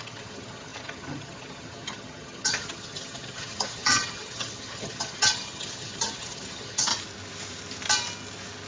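Mushroom slices and scrambled egg sizzling in a hot stainless steel wok. From about two and a half seconds in, a spatula stirs them, scraping against the wok roughly once a second, some strokes with a short metallic ring.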